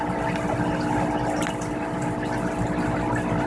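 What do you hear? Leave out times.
A steady hum of several held tones over a rushing, water-like noise.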